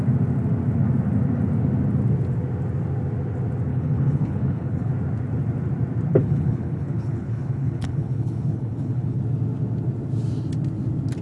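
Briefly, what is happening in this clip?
Car engine and tyre noise heard from inside the cabin while driving, a steady low rumble with scattered light clicks and rattles.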